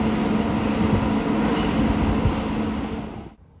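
Wind rushing on the microphone over a steady low mechanical hum, cutting off suddenly near the end.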